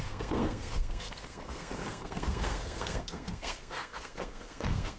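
BMW E30 rear seat base cushion being pried up and lifted out: rustling vinyl and fabric with a string of knocks and clicks.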